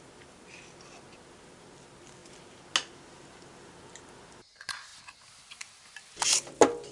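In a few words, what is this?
vegetable peeler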